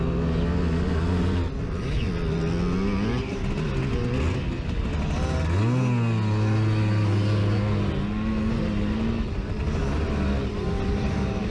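Simson moped's 50 cc two-stroke single-cylinder engine running hard under race load from on board, its pitch rising and falling with the throttle; about five and a half seconds in it climbs sharply and holds steady at a higher pitch.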